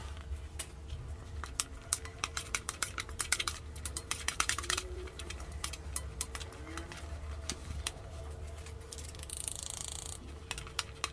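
A metal spoon tossing boiled penne pasta in corn flour on a steel plate: irregular light clinks and scrapes of metal on metal.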